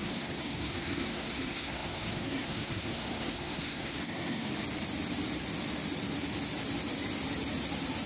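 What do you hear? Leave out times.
Water of a wall fountain falling in thin streams from the top edge and splashing onto wet paving below: a steady, unbroken splashing hiss.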